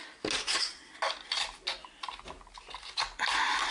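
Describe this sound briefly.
Thin wooden panels of a flat-pack tray holder clicking, tapping and scraping as slotted dividers are handled and fitted together, in irregular light knocks.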